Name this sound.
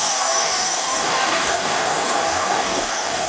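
train wheels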